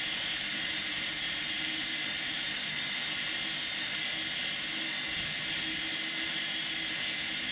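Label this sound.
drone motors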